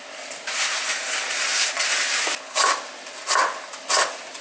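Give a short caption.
Chef's knife chopping onion on a wooden cutting board.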